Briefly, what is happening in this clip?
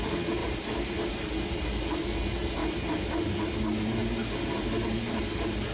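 Creality Ender-3 V3 KE 3D printer running a print: a steady hum and hiss from its cooling fans, with faint short blips from the moving motors.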